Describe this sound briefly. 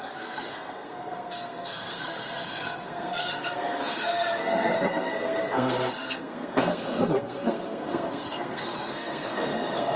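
AnsaldoBreda Sirio low-floor tram passing close by, getting louder as it goes past, with a steady whine that slowly drops in pitch and some knocks and scrapes from the wheels on the rails.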